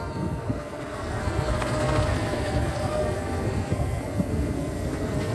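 Steady low rumbling of a moving vehicle, with a brief high tone at the start and a steady hum from about one and a half seconds in.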